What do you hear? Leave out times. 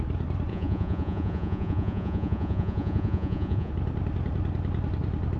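Harley-Davidson Fat Boy's V-twin engine running steadily at low speed as the motorcycle rolls along a dirt road.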